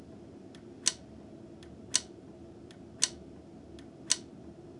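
Clock ticking in a slow, even rhythm, a louder tick about once a second with softer ticks between, over a low steady hum.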